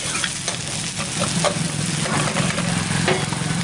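Chopped cabbage, carrot and capsicum sizzling in hot oil in a steel wok, with a steel ladle scraping and tapping the pan at irregular moments as the vegetables are stir-fried.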